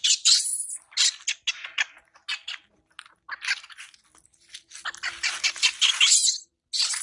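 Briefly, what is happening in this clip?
Dry leaf litter rustling and crunching in irregular bursts as it is stepped on and disturbed.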